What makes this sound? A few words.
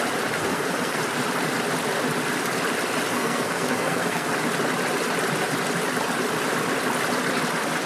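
stream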